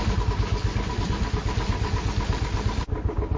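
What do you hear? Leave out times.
Motorcycle engine running under way on a rough, bumpy road.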